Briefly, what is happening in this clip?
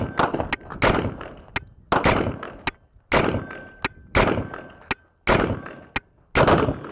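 AR-15 rifle firing a string of shots.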